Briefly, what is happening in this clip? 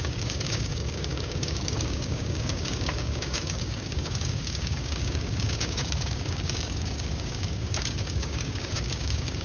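Wood fire burning: a steady low rumble of flames under dense, irregular crackling and spitting of burning logs.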